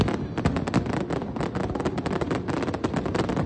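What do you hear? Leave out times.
Fireworks going off in a dense, unbroken volley of rapid bangs and crackles as aerial shells burst and ground fountains fire.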